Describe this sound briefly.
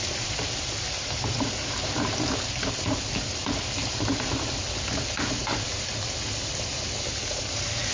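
Batter fritters frying in hot oil in a frying pan.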